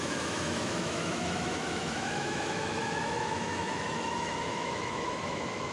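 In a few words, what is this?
vehicle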